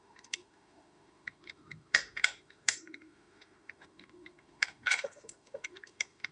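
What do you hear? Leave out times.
Plastic clicks and knocks from a Plarail toy train's plastic body shell being handled and pressed back onto its battery-motor chassis: irregular sharp clicks, a few louder snaps among them.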